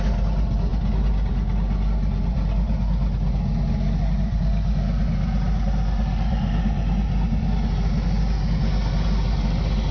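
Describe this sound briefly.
Carbureted 5.3 L LS V8 in a Chevrolet S10, fitted with a BTR Stage 2 truck cam, idling steadily with a deep, even exhaust note.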